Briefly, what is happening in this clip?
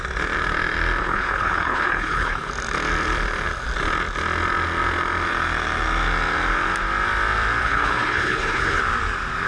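Twin-engine dirt kart's engines running hard, their pitch rising as the kart accelerates and falling away into each corner, over and over, heard from on board the kart.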